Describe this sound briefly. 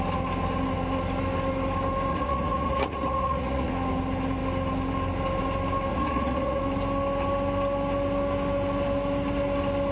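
Tow truck's engine and drivetrain running steadily under load as it drives over beach sand towing an SUV on a rope: an even drone with a held whine that drifts slightly in pitch.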